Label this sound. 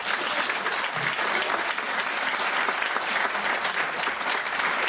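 applause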